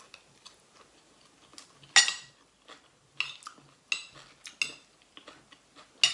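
A spoon clinking against a large ceramic soup bowl while eating: about five clear, ringing clinks, the loudest a little over one and a half seconds in, with fainter taps between.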